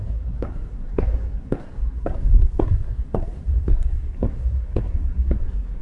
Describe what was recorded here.
Recording (Zoom H4n) of myself walking down a long corridor through the art collection of 'Hamburger Bahnhof'.